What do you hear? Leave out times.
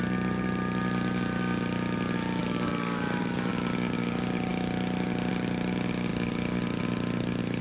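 A piston engine running steadily at one speed close by, starting abruptly. Over it a fainter engine note slowly rises and falls in pitch as a propeller aircraft flies overhead.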